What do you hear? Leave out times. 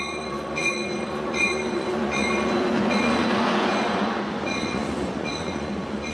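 Trinity Railway Express bilevel commuter train pulling out past the platform.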